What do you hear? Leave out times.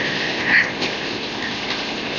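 OO gauge Hornby Class 60 model locomotive and its train of Accurascale PCA cement wagons running on the track: a steady whirring rattle of model wheels and motor.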